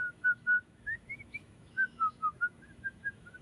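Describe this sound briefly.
A girl whistling a tune through pursed lips.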